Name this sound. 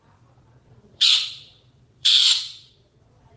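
long-tailed shrike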